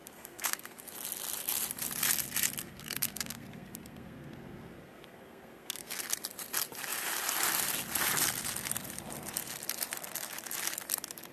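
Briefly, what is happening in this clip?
Small clear plastic bags of packaged jewelry crinkling and crackling as a hand rummages through a box of them, in two bouts.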